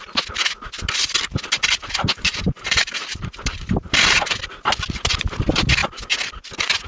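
Steel shovel digging into a pile of partly frozen sand and loading it into a metal wheelbarrow: irregular scrapes, crunches and knocks as the blade breaks out frozen lumps.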